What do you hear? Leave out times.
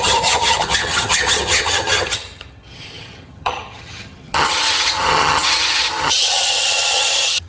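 A hacksaw cutting through a steel pipe clamped in a vise, in rapid rasping strokes. After a short gap, a bench sanding machine runs as a small part is sanded, and later a power tool runs and winds down, its pitch falling.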